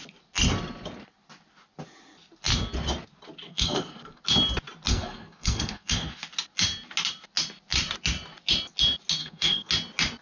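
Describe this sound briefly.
Hand ratchet with a 10 mm socket clicking in quick, even strokes as crankcase bolts are worked loose.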